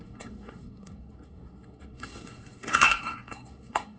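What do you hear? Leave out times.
A small clear plastic pull-cord garlic chopper being handled as its lid is worked off.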